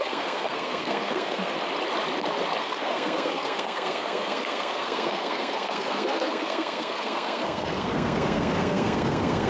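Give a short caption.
Small mountain creek running over rocks, a steady rushing of shallow water.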